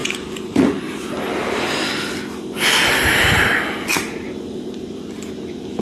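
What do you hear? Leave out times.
Handling sounds as a smartphone is set down on its cardboard box.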